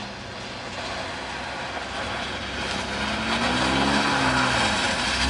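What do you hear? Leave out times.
Mercedes-Benz 280SE's straight-six engine revving as the car drives up on a wet, icy lot and passes close, its tyres hissing through the slush.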